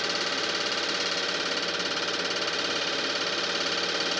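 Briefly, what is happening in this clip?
Film projector running steadily: an even mechanical whir and hum with fixed tones, unchanged across every picture cut.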